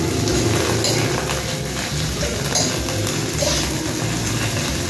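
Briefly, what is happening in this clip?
Metal spatula scraping and clacking against a wok as sliced shallots, garlic and chilies are stir-fried in a little oil over a steady sizzle.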